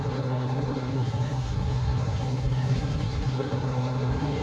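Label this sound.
locomotive horn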